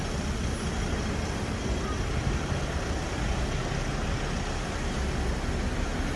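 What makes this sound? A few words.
road traffic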